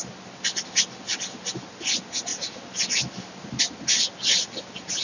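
A pen writing: faint, short scratching strokes, several a second.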